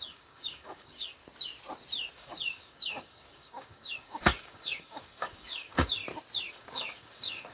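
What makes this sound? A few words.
chicks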